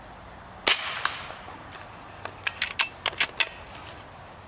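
A Diana Stormrider .22 pre-charged pneumatic air rifle fires once, a sharp crack about a second in, with a fainter crack just after. About two seconds later comes a quick run of sharp clicks, as the rifle's side bolt is worked to chamber the next pellet.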